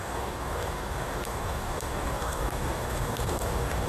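Wood campfire burning, with a few sharp crackles and pops over a steady background hiss.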